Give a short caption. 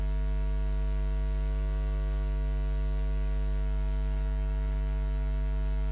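Steady electrical mains hum at about 50 Hz with a stack of higher overtones and a faint hiss, unchanging throughout.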